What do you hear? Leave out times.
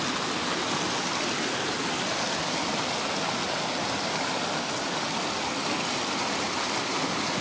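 River rapids rushing steadily, an even, unbroken sound of white water.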